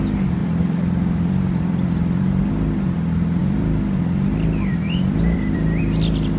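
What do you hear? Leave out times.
A vehicle engine idling with a steady low drone, its pitch wavering now and then, while birds chirp over it.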